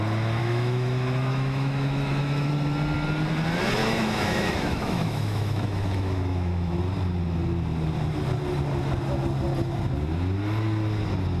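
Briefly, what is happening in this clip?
Ski-Doo Everest 500 snowmobile's two-stroke engine running under way, its pitch rising and falling again and again as the throttle is opened and eased.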